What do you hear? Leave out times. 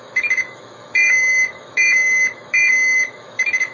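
Arduino blue box sending CCITT No. 4 (SS4) digit signals through a telephone earpiece: each keypress gives a short group of beeps near 2 kHz, where the 2040 Hz and 2400 Hz tones code the four binary bits of the digit.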